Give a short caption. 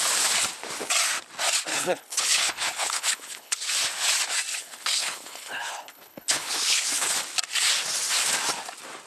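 Metal-bladed snow shovel scraping into and scooping heavy snow in a run of irregular strokes.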